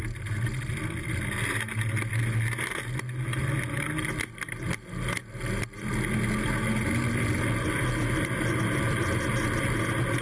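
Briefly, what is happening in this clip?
Wind rushing over the camera microphone and bicycle tyres rolling on tarmac during a fast downhill ride. A hum rises and falls in pitch throughout.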